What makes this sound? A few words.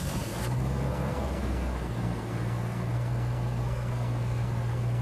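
generator engine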